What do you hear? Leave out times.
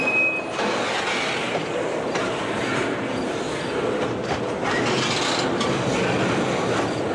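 Double-stack intermodal well cars rolling past, with a steady rumble and clatter of steel wheels on the rails.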